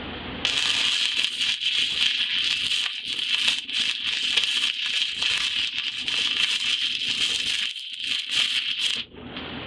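Shielded metal arc (stick) welding arc crackling and hissing as tack welds are laid on beveled steel plate with a fast-freeze electrode. It starts about half a second in and falters briefly near the end before cutting off.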